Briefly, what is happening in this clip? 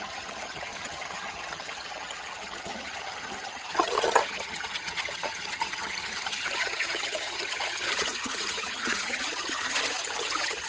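Water running and splashing into a stone basin as pieces of raw meat are rinsed by hand under the stream.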